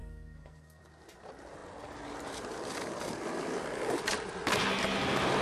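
Skateboard wheels rolling on asphalt: the rumble builds steadily from about a second in as the board gathers speed, with a couple of sharp clicks and a jump to louder rolling a little past halfway.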